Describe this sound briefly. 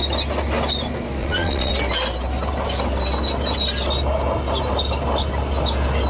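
Steel crawler tracks of a heavy tracked earthmoving machine squealing and clanking over the steady low rumble of its diesel engine.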